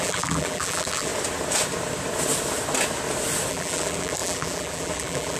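Scattered faint clicks and scrapes of the PVC coating being pried and peeled off the end of LED tape light with a wire stripper and fingers, the sharpest click about half a second in.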